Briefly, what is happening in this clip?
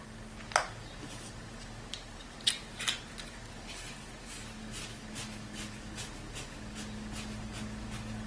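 Small hard clicks and knocks of a lithium-ion battery being pulled from a plastic charger slot and a small headlamp being handled and its battery cap worked.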